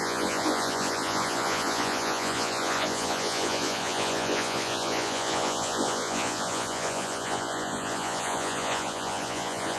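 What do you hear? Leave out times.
Stream water rushing steadily.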